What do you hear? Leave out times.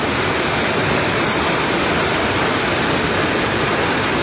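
Floodwater rushing in a strong current, a loud steady wash of water noise.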